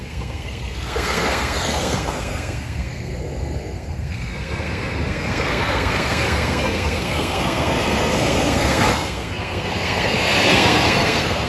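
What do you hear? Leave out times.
Small surf breaking and washing up a sandy beach, swelling and falling back in several long surges.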